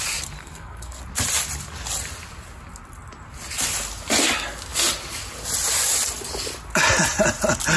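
A few sharp knocks and rustles as shoes are handled on a bed of dry leaves, over a low steady rumble. A man's voice comes in near the end.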